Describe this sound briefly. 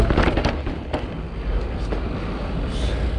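Bicycle ride heard from a handlebar camera: a steady low rumble of wind and tyre noise.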